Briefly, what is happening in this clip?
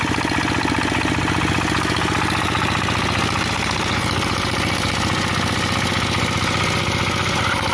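Single-cylinder diesel engine of a two-wheel hand tractor running steadily under load as it drags a levelling board through flooded paddy mud.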